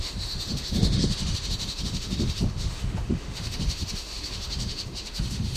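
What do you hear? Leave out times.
Wire cup brush scrubbing a rusty iron scale arm under water in a plastic basin, with water sloshing and irregular low knocks as the brush and part move. A steady high-pitched tone runs in the background.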